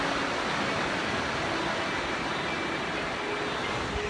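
Ocean surf breaking and washing up a sandy beach, a steady rushing noise.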